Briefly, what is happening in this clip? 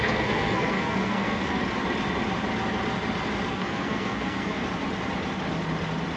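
MaK diesel locomotive V65.12 running as it moves along the depot tracks.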